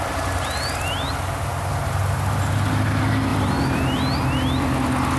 a bird in the trees which chirp was rather spacey. +swarms of crickets + heavy traffic
Poznan, Poland